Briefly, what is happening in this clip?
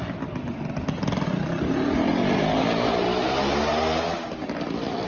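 Motorcycle engines revving up and easing off in repeated rising and falling swells as riders circle the vertical wooden wall of a well-of-death drum.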